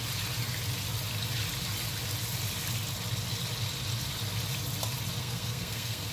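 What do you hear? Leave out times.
Chicken pieces deep-frying in hot oil in a steel wok: a steady sizzle over a steady low hum.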